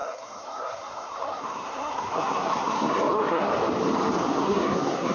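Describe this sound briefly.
Seibu 001 series "Laview" limited-express electric train passing close by.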